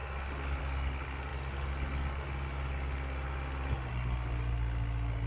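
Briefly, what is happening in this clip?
Case 580C backhoe-loader's engine running under load as the machine works back and forth, pushing dirt with its front loader bucket.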